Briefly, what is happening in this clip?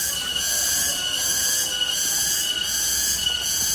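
Insects calling in a chorus.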